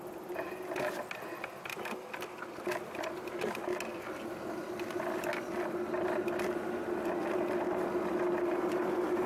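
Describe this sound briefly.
A bicycle ride in motion.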